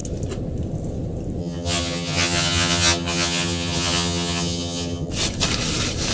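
Paper napkin rustling and crinkling as it is handled and wiped across the mouth, starting about one and a half seconds in and dense with little crackles.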